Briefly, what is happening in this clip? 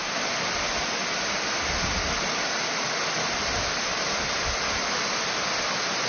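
Hyakuhiro Falls pouring into its plunge pool.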